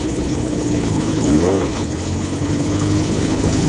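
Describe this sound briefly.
Suzuki sportbike engine running steadily.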